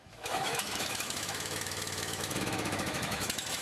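Wacker G 5.6 generator's small gasoline engine pull-started on choke, catching about half a second in and then running steadily. The generator will still only run on choke, which the mechanic traces to an air leak back near the intake manifold.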